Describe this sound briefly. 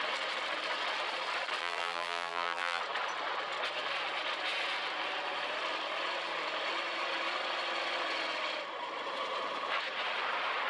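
Dune buggy's engine running under load while driving over sand, under a heavy rush of wind noise.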